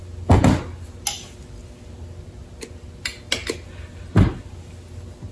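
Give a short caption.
Scattered clinks and knocks of metal engine parts being handled on a workbench: an aluminum connecting rod, piston and wrist pin being oiled and fitted together.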